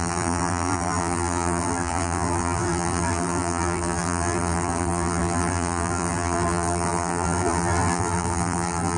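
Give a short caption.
Evening outdoor ambience.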